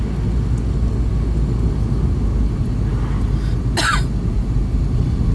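Steady low road and engine rumble inside a moving car's cabin, with one short cough about four seconds in.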